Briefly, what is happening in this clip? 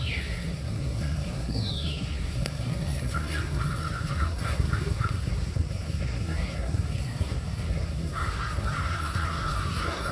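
Crows cawing in repeated runs of raspy calls, with a few short high calls falling in pitch in between and a steady low rumble underneath.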